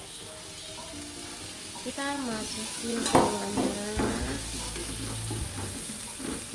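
Chopped vegetables sizzling in hot oil in a non-stick frying pan as they are tipped in from a steel bowl and stirred with a wooden spatula. A single sharp knock stands out about three seconds in.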